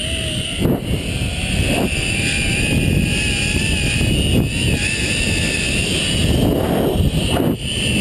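Flying fox trolley pulleys running fast along the steel cable, with a steady, slightly wavering high whine, over heavy wind rush on the helmet-mounted camera's microphone. A few brief bumps break in during the ride.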